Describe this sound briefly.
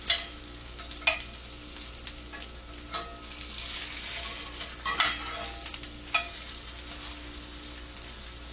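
Cauliflower fritters frying in oil in a skillet, a steady sizzle throughout. A metal utensil clicks and scrapes against the pan about a dozen times as the fritters are worked.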